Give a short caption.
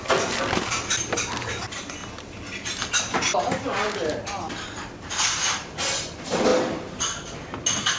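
Dishes and metal utensils clinking and clattering, with many scattered sharp knocks, over background voices.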